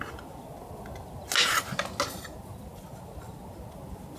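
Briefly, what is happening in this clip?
Cooking sounds: utensils and dishes knocking and clinking in separate taps.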